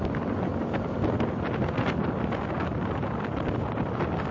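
Steady wind buffeting the microphone of a camera on a moving motorcycle, with a low rumble underneath.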